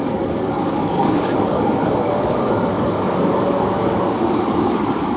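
Electric low-floor tram passing close by on street track: a steady rumble of wheels on rails with a faint high whine running through it.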